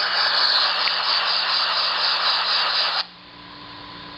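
Loud hiss of static from a live video stream's broken audio, played through computer speakers. About three seconds in it drops suddenly to a faint hiss with a thin steady tone and a low hum.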